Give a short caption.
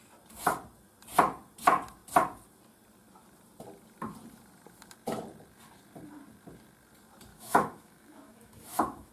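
Knife chopping apples into small cubes on a wooden cutting board.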